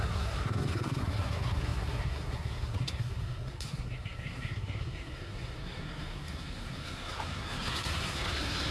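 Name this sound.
vehicle engine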